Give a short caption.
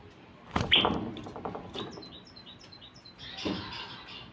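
Caged common bulbul giving a run of short, high chirps, with three loud thumps in the wire cage.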